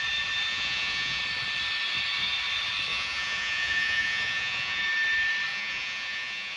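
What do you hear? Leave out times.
Zimo sound decoder in a TT-scale BR 131 'Ludmilla' model playing its diesel locomotive sound through the model's small loudspeaker.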